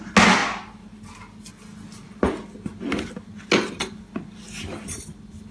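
Sharp knocks and clatter of a hard plastic storage box and its lid being handled on a countertop: two close knocks at the start, the second the loudest, then a few lighter knocks and rustling.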